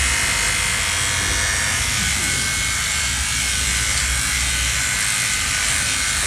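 Electric dog clipper running with a steady hum as it cuts through the dog's coat.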